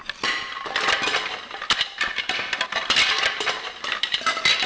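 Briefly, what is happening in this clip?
Old wooden chair frame being broken apart and dropped onto a concrete floor.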